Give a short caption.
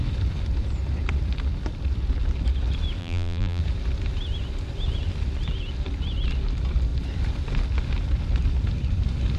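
Bicycle tyres rolling over a loose gravel road, with steady crackling and crunching of stones, and wind buffeting the bike-mounted camera's microphone as a low rumble.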